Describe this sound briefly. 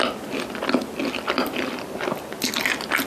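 Close-miked eating of a cream-filled tiramisu pie: bites and chewing with many short mouth clicks and crackles.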